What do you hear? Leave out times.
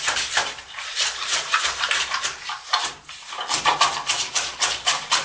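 Wet clay being scraped and worked by hand with a cutting tool: a quick, irregular run of wet scrapes and squelches.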